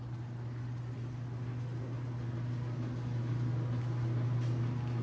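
A machine's steady low hum, growing louder over the few seconds, with fainter steady tones above it.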